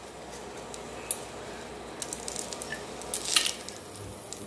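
Whole spices (cinnamon, cloves, star anise, bay leaves) sizzling in hot oil in a pressure cooker: a steady hiss with scattered crackles and clicks, the loudest about three and a half seconds in.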